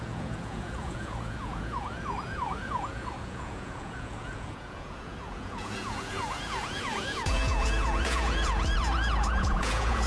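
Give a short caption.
Film-leader countdown beeps.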